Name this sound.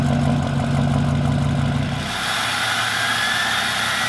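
diesel engine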